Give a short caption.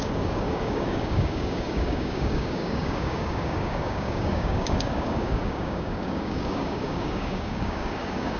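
Steady low rushing noise picked up by a GoPro on a moving mountain bike: wind and road noise.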